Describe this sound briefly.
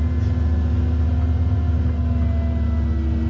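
Cat 309 mini excavator's diesel engine and hydraulics running steadily while digging, heard from inside the cab.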